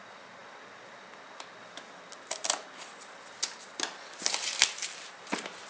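Plastic shrink-wrap on a smartphone box being slit and peeled off. It crinkles and crackles in short, irregular bursts that begin about two seconds in.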